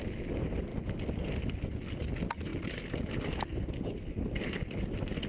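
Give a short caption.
Downhill mountain bike ridden fast down a dirt forest trail: a steady loud rumble of tyres on the ground and the bike rattling, mixed with wind buffeting the camera's microphone, with scattered faint clicks.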